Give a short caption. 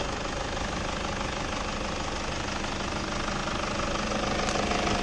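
Mitsubishi Triton pickup's diesel engine running steadily at low revs as the 4x4 crawls over a rutted dirt trail.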